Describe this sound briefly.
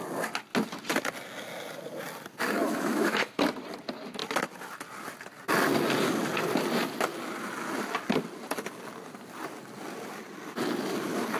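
Skateboard wheels rolling on asphalt, broken again and again by sharp clacks as the board pops, strikes and slides along a low wooden skate bench and lands.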